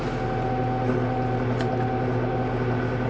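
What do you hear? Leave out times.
Kubota M5-091 tractor's four-cylinder diesel engine running steadily, heard from inside the cab.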